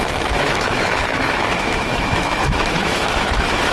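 Water draining out of a just-watered hanging flower pot, dripping and trickling steadily onto the ground below.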